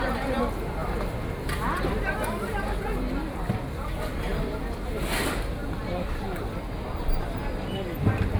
Guangqi Road, Shanghai - Walking in the street market
Walking in the street market, Binaural recording, Zoom H6+ Soundman OKM II
Shanghai, China